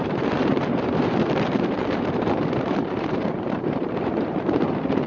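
Strong wind blowing across the microphone: a loud, steady rush of wind noise.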